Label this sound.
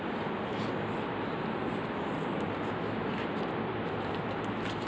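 tape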